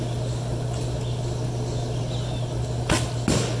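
A longbow shot: a sharp snap as the string is released, then about half a second later a louder crack as the arrow strikes the target and pops the balloon.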